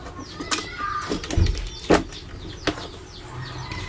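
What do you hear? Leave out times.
Scattered clicks and knocks of hands handling a coffee maker's plastic housing and pulling at the wire push-on terminals at its switch. Birds chirp in the background, with short runs of calls.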